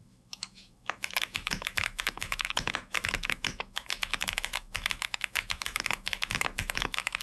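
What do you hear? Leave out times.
Typing sound test on a QK65v2 Classic 65% mechanical keyboard: gasket-mounted PCB, lubed Gateron G Pro Yellow linear switches, Shenpo PBT Cherry-profile keycaps. A few scattered keystrokes.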